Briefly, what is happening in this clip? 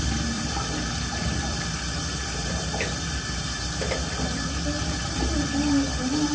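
Water running steadily from a bathroom tap, an even rushing hiss.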